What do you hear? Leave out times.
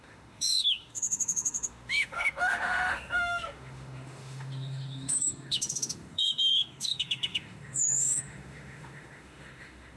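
Caged orange-banded thrush (punglor, anis cendana) singing vigorously.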